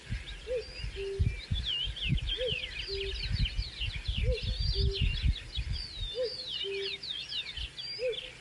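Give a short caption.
Birds singing: many quick high whistles and chirps.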